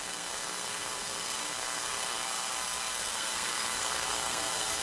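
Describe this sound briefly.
Steady electrical mains hum, a buzzy stack of many even tones over a faint hiss, slowly growing louder.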